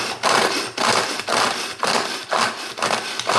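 Tupperware Turbo Chef pull-cord chopper worked fast, about two pulls a second. Each pull brings a short burst of whirring and rattling as the garlic cloves spin around the plastic bowl against the blade guard, knocking their skins loose.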